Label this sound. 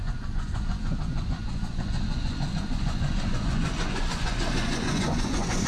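steam train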